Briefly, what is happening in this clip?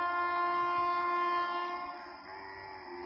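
Horn of the approaching Rajdhani Express locomotive sounding in long steady blasts on one note.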